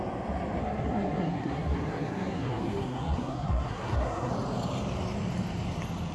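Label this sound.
RC airplane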